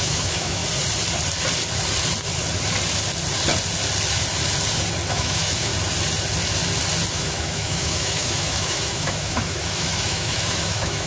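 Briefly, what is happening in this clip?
Sliced white cucumber stir-frying with ginger and dried shrimp in a hot pan: a steady sizzle, with stirring strokes now and then.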